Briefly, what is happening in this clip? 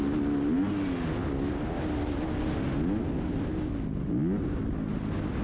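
Yamaha enduro motorcycle engine heard from the rider's helmet, revving hard, its pitch repeatedly climbing and dropping as it accelerates and shifts gears, over rushing wind noise.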